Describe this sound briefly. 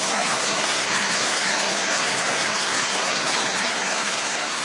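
A steady rushing hiss like white noise, with no tone or rhythm, fading out slowly.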